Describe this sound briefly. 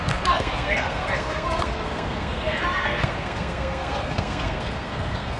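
Sounds of an outdoor youth football match: players and spectators shouting and calling over a steady low rumble.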